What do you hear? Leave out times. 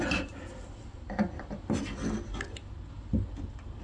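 White plastic trim inserts being pushed by hand onto black metal radiator wall brackets: scattered light clicks and scrapes of plastic rubbing on metal.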